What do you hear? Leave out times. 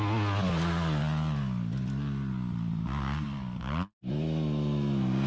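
Yamaha YZ250F dirt bike's carbureted single-cylinder four-stroke engine revving hard and easing off over and over as it rides a motocross track, the pitch climbing and dropping with throttle and gear changes.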